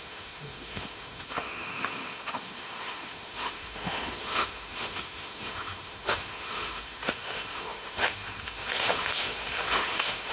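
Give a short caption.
Steady high-pitched drone of insects in the forest.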